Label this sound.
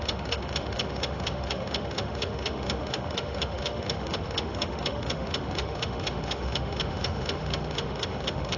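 Stirling engine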